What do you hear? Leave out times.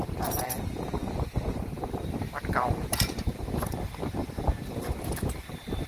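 Loose used Honda Cub bolts, nuts, washers and springs clinking and rattling against each other in a plastic tub as a hand rummages through them, in many quick irregular clicks.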